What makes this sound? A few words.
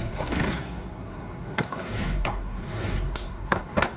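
sewing machine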